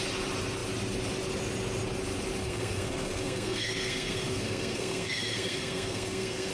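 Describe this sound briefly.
Laser tube-processing machine with a belt polishing unit running.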